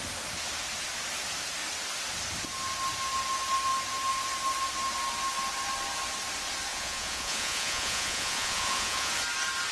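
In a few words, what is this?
waterfall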